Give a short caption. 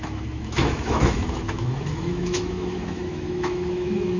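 Loadmaster rear-loader garbage truck running at the curb.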